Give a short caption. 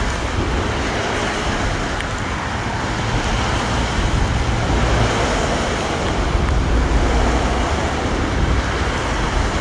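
Steady rushing noise of traffic on the road bridge overhead, blended with the creek running over its shallows.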